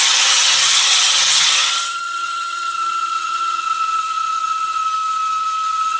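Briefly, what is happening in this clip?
Angle grinder spinning up and grinding on a cast iron gearbox casting, its motor pitch wavering as the disc is pressed into the metal.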